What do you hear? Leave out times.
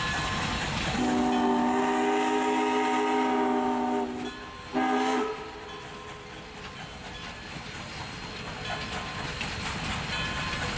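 Passenger cars rolling past with a steady rumble and wheel clatter, while the Baldwin 2-8-0 steam locomotive GSMR 1702 blows its whistle.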